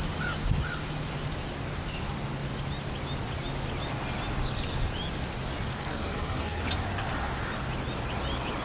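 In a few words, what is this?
insects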